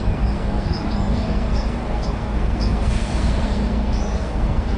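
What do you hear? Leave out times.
Low, steady rumble of an electric train drawing away down the line, with small birds chirping over it in short, repeated calls.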